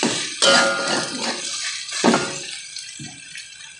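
Metal spatula stirring meatballs in a thick chilli paste in an aluminium wok: scraping and three sharp knocks against the pan that ring briefly, with a weaker knock near the end.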